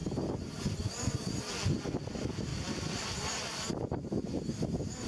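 Strong wind buffeting the microphone in gusts, over the whine of a DJI Mavic Pro quadcopter's propellers as it hovers overhead in the wind.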